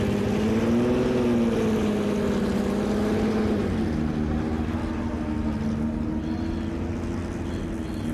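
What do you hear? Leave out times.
Porsche 917K's flat-12 engine running loud at a fast idle.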